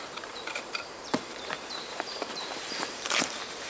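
A single sharp knock of a wooden baton striking a tent peg about a second in, then a short scuffing sound near the end, over faint bird chirps in the forest.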